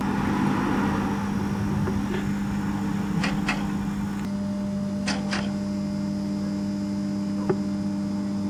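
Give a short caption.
A steady low hum throughout.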